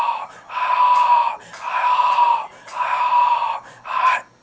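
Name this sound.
man's voice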